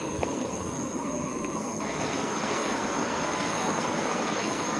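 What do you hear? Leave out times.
Outdoor ambience: a steady high-pitched insect call held throughout, over an even background rush.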